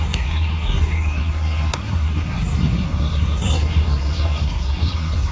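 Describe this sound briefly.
Outdoor ambience.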